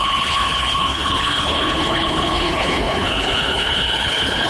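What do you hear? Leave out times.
Beijing Subway Line 14 train moving through the station, its traction motors whining in tones that rise as it gathers speed, over a steady low rumble of wheels on the rails.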